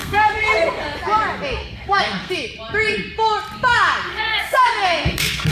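High, excited young voices shouting and calling out over one another in a large gym. A quick run of sharp smacks comes near the end.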